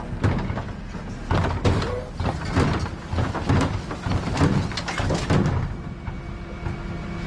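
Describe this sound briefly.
Rear-loading refuse truck's Terberg bin lift cycling a wheelie bin: repeated clanks and bangs of the bin and lift over the truck's diesel engine running.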